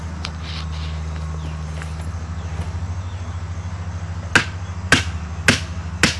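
Hammer blows on a fitting at a fence post: six sharp, evenly spaced strikes, about two a second, starting about four and a half seconds in, over a steady low hum.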